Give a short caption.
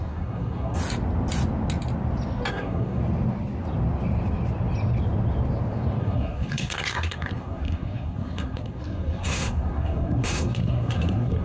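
Aerosol spray-paint can hissing in a series of short bursts, about ten in all.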